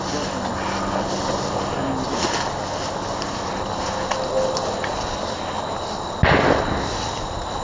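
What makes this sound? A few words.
bang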